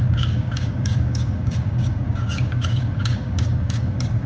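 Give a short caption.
A utensil scraping the last of the ketchup out of a bottle.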